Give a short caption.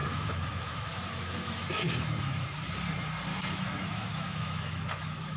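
A steady low engine hum, like a motor idling, with a few sharp light metallic clicks of a screwdriver tip against the engine mount bracket.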